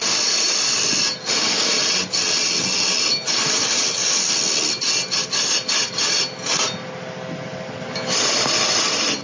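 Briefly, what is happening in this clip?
Wood being cut and scraped by a tool on a lathe: a continuous rasping hiss, broken by many sudden short gaps.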